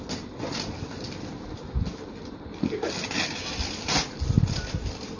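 Gift-wrapping paper tearing and crinkling as a present is unwrapped by hand, with a few sharp rips, the loudest about four seconds in.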